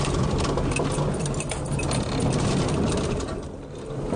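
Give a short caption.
Car driving slowly over a rough unpaved road, heard from inside the cabin: a steady low engine and tyre rumble with frequent rattles and knocks as the car jolts over the bumps.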